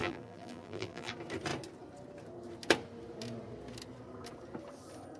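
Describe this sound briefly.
Hand work in a car's engine bay: plastic and metal parts knocking and clicking irregularly as they are handled.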